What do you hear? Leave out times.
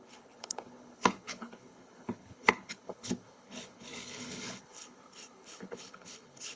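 Kitchen knife chopping cucumber on a wooden cutting board.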